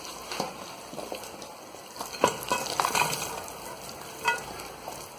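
Spoon pushing a creamy, chunky salad out of a stainless steel bowl into a glass baking dish: soft wet rustling and plopping, with a few light clicks of the utensil and bowl.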